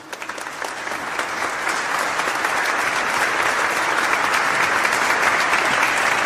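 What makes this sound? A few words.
applause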